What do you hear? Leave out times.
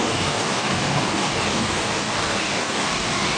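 Heavy rain pouring steadily.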